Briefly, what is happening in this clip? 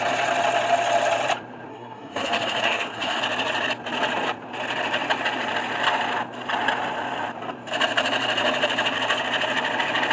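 Gouge cutting a spinning spalted maple blank on a 1981 Delta 12-inch wood lathe: a steady hiss of shavings peeling off over the lathe's motor hum, breaking off briefly several times.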